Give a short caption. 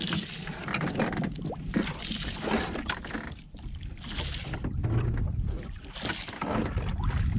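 Squid handline being worked by hand over the side of a small wooden outrigger boat: irregular rustles and knocks of line, hands and hull, over a steady low rumble.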